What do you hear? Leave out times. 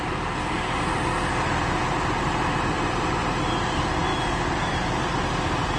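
A vehicle engine running steadily: an even, unbroken drone with a constant low hum.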